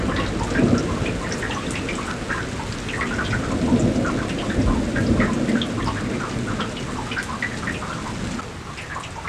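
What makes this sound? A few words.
thunder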